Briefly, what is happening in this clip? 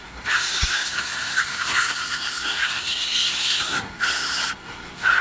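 Aerosol cleaner sprayed onto a scooter's front brake caliper to wash it.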